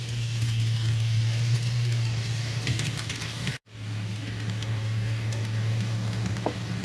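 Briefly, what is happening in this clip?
N gauge model trains running on the layout: a small locomotive motor whining and wheels clicking and rattling over the track, with a steady low hum in the later shots.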